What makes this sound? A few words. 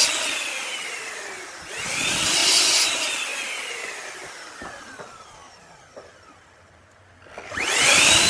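woodworking tool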